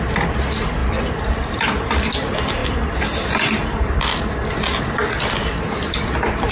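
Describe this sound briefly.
People eating rice and curry with their fingers from plastic plates: chewing and fingers working the food, with scattered small clicks.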